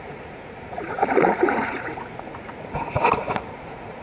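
Water splashing in two short bouts, about a second in and again around three seconds in, as a hooked carp thrashes at the surface during the fight.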